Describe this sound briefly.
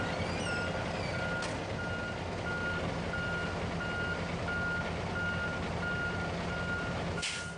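Cummins 14-litre inline-six diesel in a Ford L9000 semi truck, idling steadily.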